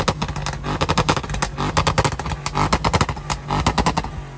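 Audi RS7's twin-turbo V8 idling after a rev, its exhaust crackling and popping in rapid, dense volleys over a steady low engine note. It is running on downpipes with the catalytic converters removed.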